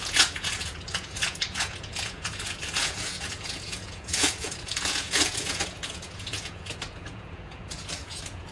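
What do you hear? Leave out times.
A foil trading-card pack crinkling and tearing as it is opened by hand.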